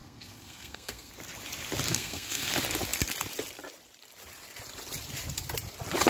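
Leafy branches and dry undergrowth rustling and crackling as someone pushes through them on foot. It swells about one and a half seconds in, and there is a sharp, loud rustle near the end.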